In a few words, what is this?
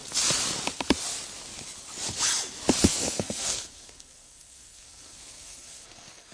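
clothing rustle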